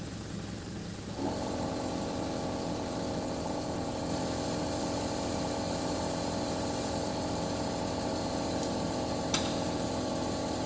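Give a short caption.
Truck-mounted crane's engine running steadily.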